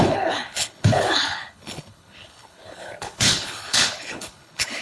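Hammer blows on a stuffed toy lying on a hard floor: about five sharp thuds, unevenly spaced, with two close together past the middle.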